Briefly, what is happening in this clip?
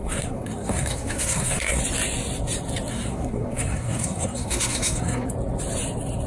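Yarn and a plastic weaving needle rubbing and scraping against a cardboard loom as hands weave.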